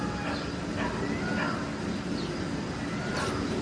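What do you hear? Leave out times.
Birds calling.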